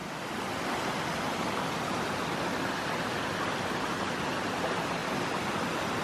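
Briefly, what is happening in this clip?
A small forest stream tumbling over a rocky cascade.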